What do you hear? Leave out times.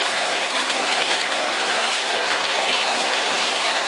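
Conveyor belt running on its return side over steel return idler rollers: a loud, steady rushing noise with fine rattling.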